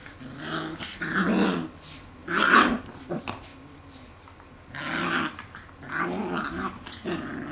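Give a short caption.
Puppies growling in play while wrestling, in a series of short growls.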